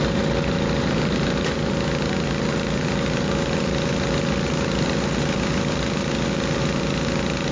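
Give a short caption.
Engine-driven salvage pumps running steadily, dewatering the sunken fishing boat's flooded hold.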